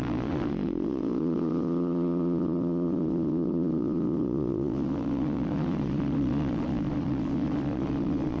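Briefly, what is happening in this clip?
Honda MetRuck scooter engine running at road speed, heard from a helmet-mounted camera under heavy wind noise.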